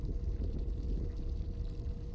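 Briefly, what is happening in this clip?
Small fishing boat's motor humming steadily at low speed over a loud low rumble of wind and water against the hull.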